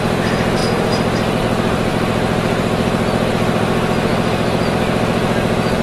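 A steady low droning hum with a fast, even pulse, with a few faint, short, high chirps about half a second in.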